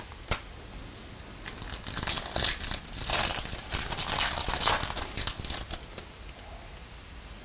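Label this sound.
foil wrapper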